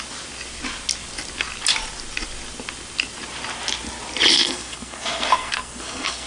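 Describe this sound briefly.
A person chewing and biting food close to the microphone, with many short mouth clicks and small crunches.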